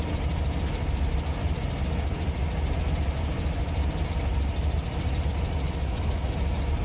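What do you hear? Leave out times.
Light helicopter's engine and rotor droning steadily in cruise flight, heard from inside the cabin, with a strong low hum.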